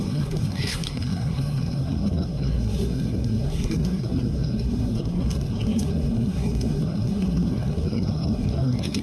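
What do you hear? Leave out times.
An engine running steadily as a low, even hum, with a few light clicks over it.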